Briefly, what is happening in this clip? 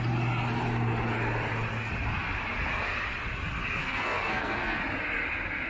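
Motor vehicles passing close by on a road.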